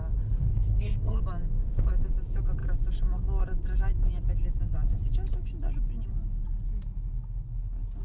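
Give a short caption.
Cabin noise of a Toyota car being driven.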